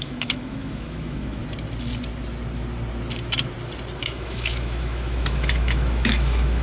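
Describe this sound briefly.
Die-cast metal toy cars being handled, with sharp clicks as their small doors and parts are worked.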